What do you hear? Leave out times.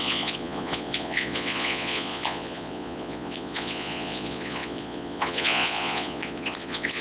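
Plastic squeeze bottle of lime juice squeezed by hand again and again to squirt juice into a metal measuring cup, its sides crackling and crinkling in irregular clicks and bursts.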